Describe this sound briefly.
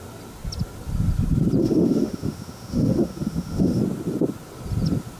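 Gusty wind buffeting the microphone in irregular low rumbles that rise and fall, with faint, short high bird chirps scattered throughout.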